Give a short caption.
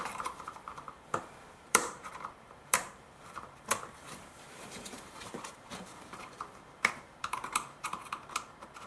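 Irregular small plastic clicks and rattles from an electrical connector clip and the plastic air box being worked by hand, the clip stuck and not releasing easily.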